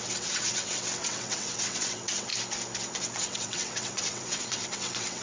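Paper towel patting and rubbing raw fish fillets dry on a plastic cutting board: a run of soft, irregular rustles and pats.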